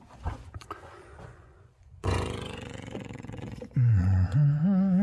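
A man's drawn-out vocal groan, low and wavering in pitch, from about four seconds in. It is preceded about two seconds in by a sudden noise that fades over a second or so.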